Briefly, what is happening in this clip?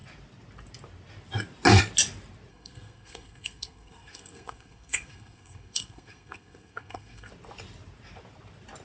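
Close-miked chewing and wet mouth sounds of soft idli with sambar and coconut chutney, broken by scattered sharp clicks of a steel spoon and fingers against steel bowls and plate.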